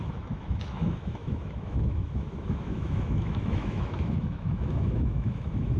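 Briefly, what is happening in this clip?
Wind buffeting the microphone over water rushing and splashing along a surfski's hull as it rides choppy waves.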